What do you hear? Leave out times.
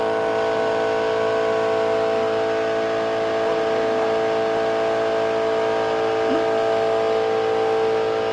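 Engine-number marking machine clamped on an outboard motor's block, running with a steady electric hum and buzz while it stamps the number.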